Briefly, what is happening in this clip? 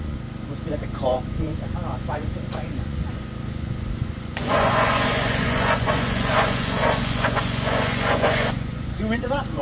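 Pressure washer lance spraying water onto a metal road sign: a loud, steady hiss over a low, even hum from the machine.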